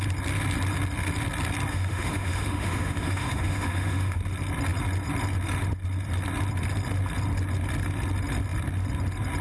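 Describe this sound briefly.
Steady, loud low rumble of wind and road vibration picked up by a GoPro Hero 2 in its housing, mounted on a moving bicycle's seat post, riding over wet pavement.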